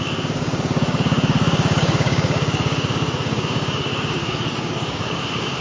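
A small engine running unseen, with a fast low pulsing note that grows louder about a second in and fades again after about three seconds.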